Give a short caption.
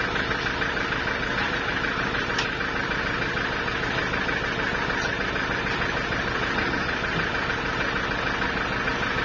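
Portable band sawmill running steadily while sawing a teak log: a continuous machine drone with a whine on top and no pauses.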